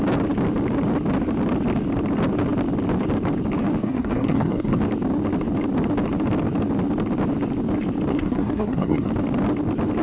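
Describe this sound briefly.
Steady loud rumble and rattle of a bicycle-mounted camera shaking over cobblestones, with wind on the microphone.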